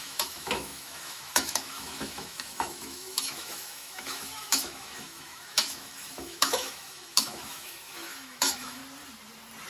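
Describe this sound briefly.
A perforated metal spoon stirring and scraping chicken pieces and cucumber chunks in a large aluminium kadai: irregular clanks and scrapes of metal on the pan over a steady sizzle. The chicken is cooking down in hot oil until its own water dries off.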